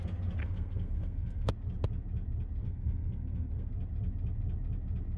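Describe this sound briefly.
2004 Chevy Silverado's 5.3-litre V8 idling with a fast, light tapping from the top end. The engine is nearly out of oil and running at only about 6 to 8 psi of oil pressure.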